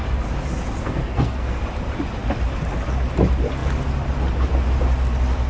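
Steady low rumble of a boat's engine running on the water, with wind on the microphone.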